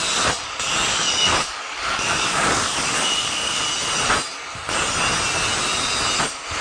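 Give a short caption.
Electric angle grinder grinding the joints of a steel window grill.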